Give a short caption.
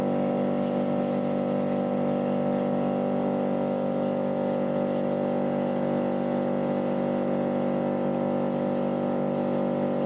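Air compressor motor running with a steady hum.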